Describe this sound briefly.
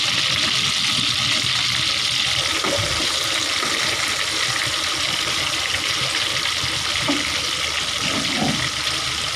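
Hot oil sizzling steadily around wrapped minced-pork rolls deep-frying in a wok.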